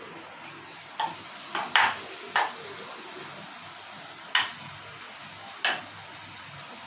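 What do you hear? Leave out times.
Luchi deep-frying in hot oil in a kadai.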